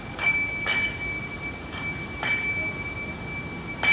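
A small bell struck about six times at uneven intervals. Each strike rings with the same clear high tone, which lingers between strikes.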